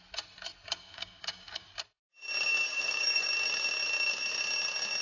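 Alarm clock ticking evenly, about four ticks a second, for around two and a half seconds. Then, after a brief pause, its bell rings continuously and loudly.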